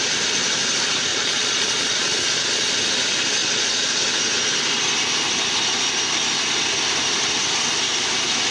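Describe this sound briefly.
Motorised corn sheller running steadily under load, shelling and husking maize cobs as they are fed in.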